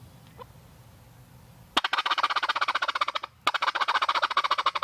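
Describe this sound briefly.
Five short yelping notes in quick succession.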